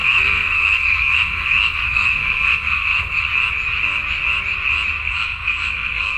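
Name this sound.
frog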